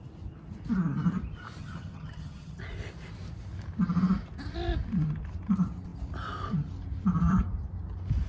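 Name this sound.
bleating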